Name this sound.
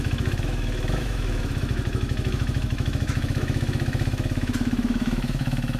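motorcycle engine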